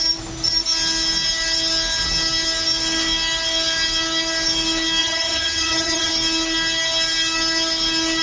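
CNC milling spindle at 19,600 RPM driving a Kennametal HARVI III TJDE end mill through 1018 steel: a steady, high-pitched whine made of a stack of tones, held level through the cut. Near the end the steady whine breaks into a pulsing pattern.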